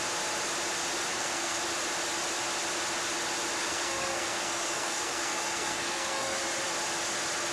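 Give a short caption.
Sawmill band saw headrig running while a log on the carriage is sawn: a dense, steady machine noise with a constant hum underneath.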